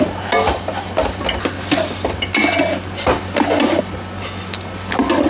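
A metal paddle beater and scraper knocking and scraping around a stainless steel mixer bowl of thick choux paste, worked by hand. The clacks come at irregular intervals over a steady low hum.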